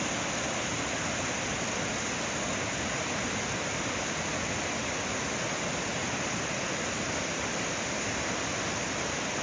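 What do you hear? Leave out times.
Waterfall: white water rushing steadily over a wide, rocky cascade, a continuous hiss with no breaks.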